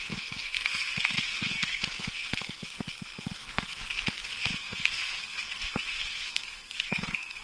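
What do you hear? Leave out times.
Bicycle riding over a rough dirt and gravel track: a steady crunching hiss of the tyres on grit, with rapid, irregular low knocks and rattles as the bike jolts over bumps.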